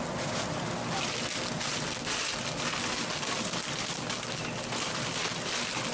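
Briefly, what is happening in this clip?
Egg-and-vegetable patties frying on a flat-top griddle, with a steady sizzle broken by frequent sharp crackles and clicks.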